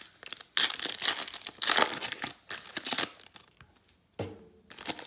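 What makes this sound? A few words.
card pack wrapper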